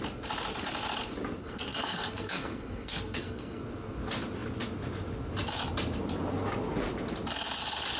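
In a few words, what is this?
metal ratcheting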